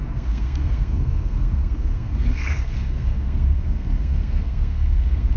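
Steady low rumble of a car's engine and tyres heard from inside the cabin while driving at freeway speed.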